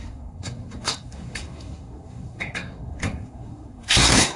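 Ratchet clicking in short, uneven strokes as a suspension pinch bolt is run tight, then a short loud rasping burst about four seconds in.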